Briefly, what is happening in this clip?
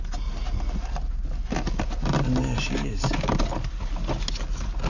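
Scattered clicks, knocks and rattles of plastic dashboard trim and small screws as the under-dash panel of a Fiat Ducato is worked loose by hand to reach the cabin pollen filter, over a steady low hum.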